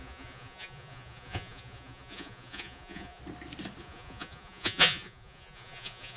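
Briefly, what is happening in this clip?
Irregular small clicks and taps of a small screwdriver against the plastic couplers and frame of an HO scale model locomotive, a few of them louder knocks, over a faint low steady hum.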